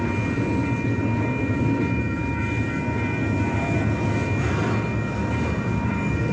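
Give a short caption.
Double-stack intermodal container train rolling past on its well cars: a steady, loud rumble and rattle of wheels on rail. A thin, steady high tone runs over it.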